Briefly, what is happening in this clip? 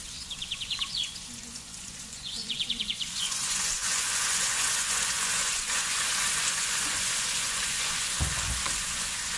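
Chopped dried apricots, butter and cinnamon sticks sizzling in a nonstick frying pan while a spoon stirs them, clicking now and then against the pan.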